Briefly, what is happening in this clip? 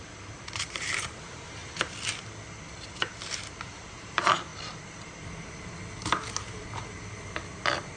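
Chef's knife slicing a green bell pepper on a plastic cutting board. Irregular sharp taps of the blade on the board and a few longer crunchy cuts through the pepper, over a low steady hum.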